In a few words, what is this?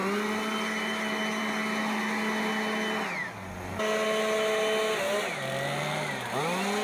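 leaf blower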